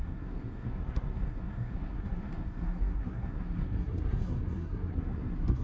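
Steady low rumble of a 2025 Kia Sportage being driven, its tyre and road noise and 2.5-litre four-cylinder engine heard from inside the cabin.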